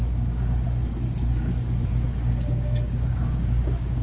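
Potter's wheel humming steadily while wet clay is shaped by hand, with a handful of short, faint high squeaks scattered through it.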